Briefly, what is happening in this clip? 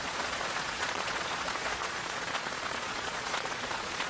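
Steady rain falling: an even hiss dense with small individual drop hits.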